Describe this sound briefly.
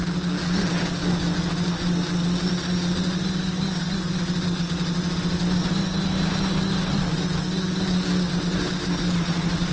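Quadcopter's four SunnySky 980kv brushless motors and propellers buzzing steadily in flight, heard from a camera on the aircraft, the pitch wavering a little as the throttle changes.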